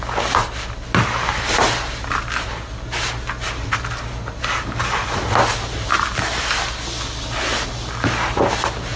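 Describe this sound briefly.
Wooden spoon stirring freshly scalded polvilho (tapioca starch) dough in a bowl: irregular knocks and scrapes of the spoon against the bowl, over a steady low hum.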